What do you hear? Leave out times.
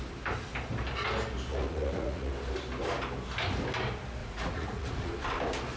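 Irregular wooden knocks, taps and clatter from the rails and canopy poles of a wooden folding field bed being handled and fitted into the frame during assembly.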